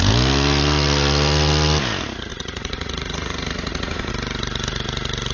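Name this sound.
pole saw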